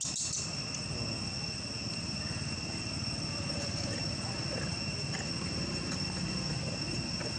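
Steady, high-pitched drone of insects in the trees, holding two even pitches throughout. Near the start come three short, sharp high squeaks in quick succession.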